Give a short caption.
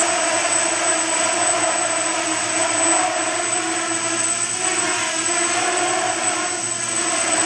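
Small electric quadcopter's four motors and propellers running in low flight.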